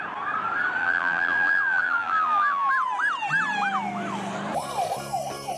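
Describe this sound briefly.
Police car siren.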